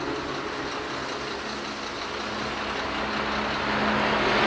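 Heavy vehicle engine running with a steady hum, while a rush of road and engine noise grows louder toward the end as an oncoming truck draws near.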